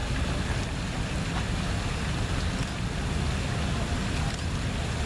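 Steady splashing hiss of water falling from a tiered fountain's upper basin into the pool below, with a low rumble beneath it.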